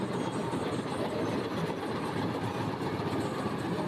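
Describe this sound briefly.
Tractor-mounted combine harvester (a Balkar header and thresher on a John Deere 5075E) running while it cuts paddy: a loud, steady mechanical clatter from the engine and the harvesting mechanism.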